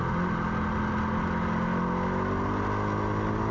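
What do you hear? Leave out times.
Ducati Panigale 899's L-twin engine heard onboard at track speed, revving up and down through the gears.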